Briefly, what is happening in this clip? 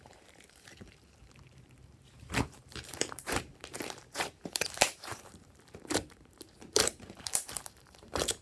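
Hands squishing, stretching and poking glossy slime, giving irregular sticky clicks, pops and crackles in quick clusters with short quieter pauses.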